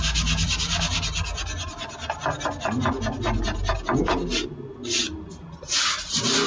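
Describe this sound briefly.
Sandpaper rubbed by hand over a foam model-airplane wing, smoothing dried spackle filler over a repair. It goes in runs of rapid back-and-forth strokes broken by several short pauses.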